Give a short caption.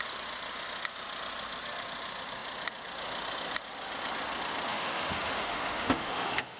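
Steady rush of passing road traffic, with a few sharp clicks and knocks scattered through it.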